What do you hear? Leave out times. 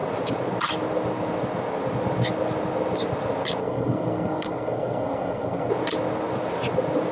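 2012 Topps football trading cards being flipped through by hand.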